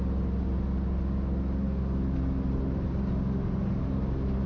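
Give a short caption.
Vintage transport plane's piston engines droning steadily, heard inside the bare metal cabin: a loud, constant hum with several even tones.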